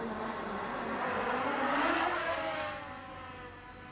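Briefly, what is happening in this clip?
Quadcopter with Avroto 770kv brushless motors on a 4S battery, its propellers whining in flight.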